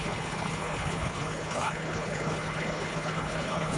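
Tow truck's engine running at a steady drone while its winch cables pull a tipped-over utility trailer back up onto its wheels.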